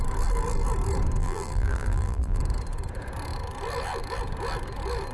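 Strong gusty wind buffeting the microphone, an uneven low rumble, over the steady wash of a shallow river's current.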